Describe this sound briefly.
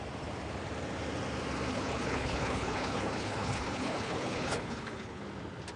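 A road vehicle passing by.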